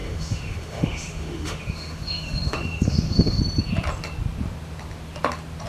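Birds chirping and calling in the background, with a few sharp clicks from handling a metal can holding a punctured lithium battery. A low rumble swells in the middle.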